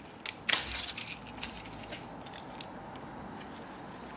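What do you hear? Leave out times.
Masking-tape labels being peeled and pulled off electrical cable cores.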